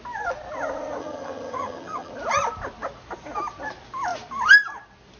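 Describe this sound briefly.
Sixteen-day-old collie puppies whining and yelping, in bouts of high squeals that rise and fall in pitch.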